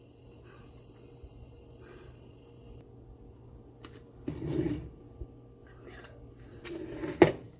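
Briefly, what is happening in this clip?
A few scattered knocks and clatters of a utensil against a metal pot while sugar caramelizes in oil: the sugar is being stirred to a deep brown for pelau. There are long gaps between them.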